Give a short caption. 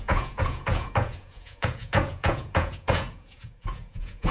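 Stone pestle pounding chive pesto (chives, Parmesan, cashews) in a stone mortar.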